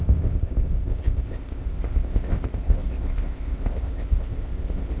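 Steady low rumble and hiss, with a few faint ticks.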